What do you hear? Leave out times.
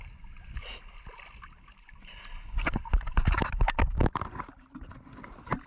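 Shallow sea water sloshing and splashing around a person wading through it, heard close up from a camera held at the water's surface.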